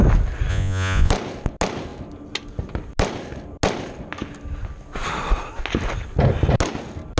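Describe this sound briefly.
Close-up gunfire from a scoped AR-style semi-automatic rifle: many single shots fired in quick, irregular strings with short pauses between groups.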